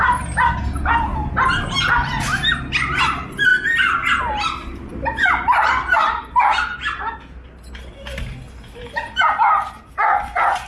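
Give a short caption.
Dogs barking in quick runs of many short barks, coming in bouts with brief lulls between them.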